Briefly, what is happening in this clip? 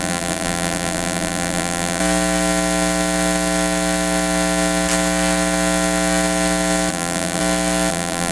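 Steady electrical mains hum with a buzz of many overtones, unchanging throughout, with a few faint clicks.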